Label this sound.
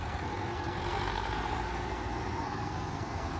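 tractor engine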